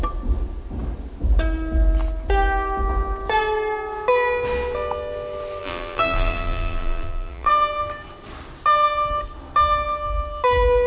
refrath, mohnweg, waldorfschule, musiktrakt
nachmittags in schulkorridor, spielen einer tischharfe, schritte und türen
soundmap nrw - social ambiences - sound in public spaces - in & outdoor nearfield recordings